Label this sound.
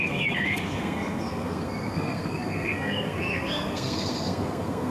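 birds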